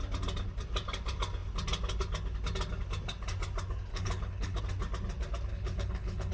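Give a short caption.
A 427 cubic-inch V8 marine engine runs through dual 4-inch exhausts in a custom truck.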